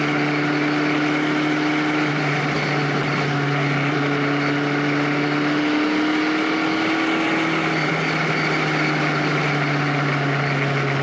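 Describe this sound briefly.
Vehicle engine running on the move under a steady rush of wind and road noise.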